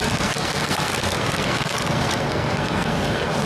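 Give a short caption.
Iridescent plastic film sheets crinkling as hands crumple and shuffle them.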